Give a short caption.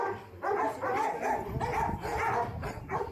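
A large dog barking repeatedly in quick volleys as it lunges at and bites a stick held by a handler: aggressive barking during guard-dog agitation training.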